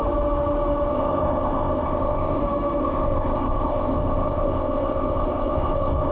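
Kepler e-bike's electric motor whining steadily at a constant cruising speed of about 33 mph, over a heavy low rush of wind and road noise.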